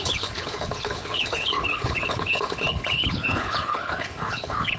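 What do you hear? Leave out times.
A group of ducklings peeping continuously in many short, high chirps, with their bills tapping and dabbling against a stainless steel bowl as they eat feed and drink water.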